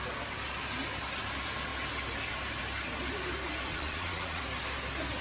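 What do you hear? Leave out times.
Steady low hum of koi tank pumps and filtration with running, splashing water.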